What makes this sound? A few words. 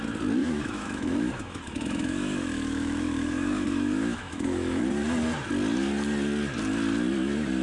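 dirt bike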